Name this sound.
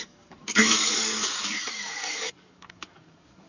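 miter saw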